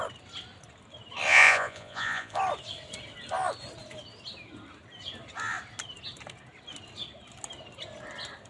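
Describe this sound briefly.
A flock of house crows cawing as they feed together.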